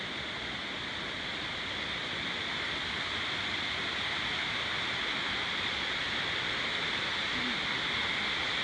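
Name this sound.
creek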